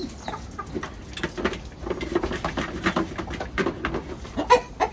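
Chickens clucking in short low calls, over irregular clicks and scrapes on gravel.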